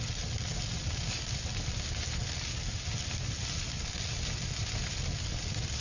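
Fire burning: a steady low rumble and hiss with a few sharp crackles, starting suddenly just after the start.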